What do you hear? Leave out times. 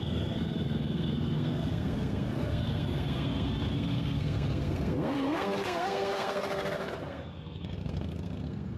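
A stream of motorcycles riding past one after another, engines running and revving.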